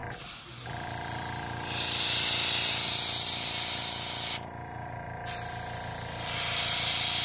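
Gravity-feed airbrush hissing as it sprays paint, in two long bursts with a short pause a little past halfway. A steady low hum runs underneath throughout.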